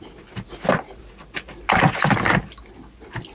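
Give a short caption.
Toothbrush scrubbing a plastic car air-vent diffuser in a basin of water: faint, irregular bursts of bristle scratching, with a few light clicks.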